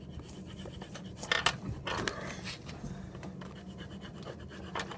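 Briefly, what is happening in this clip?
A coloring tool scratching and rubbing across paper in short strokes.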